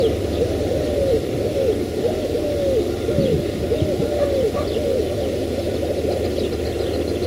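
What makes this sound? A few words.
animal calls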